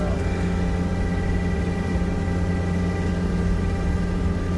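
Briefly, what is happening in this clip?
Skid steer loader engine running steadily, heard from inside the cab as a loud low drone.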